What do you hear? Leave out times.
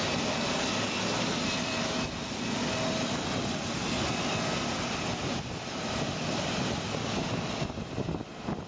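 Jet airliner engines running.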